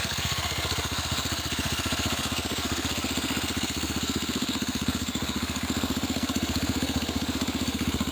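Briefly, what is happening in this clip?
Yamaha Warrior 350 ATV's 348 cc four-stroke single-cylinder engine idling steadily through an FMF Megamax 2 spark arrestor exhaust.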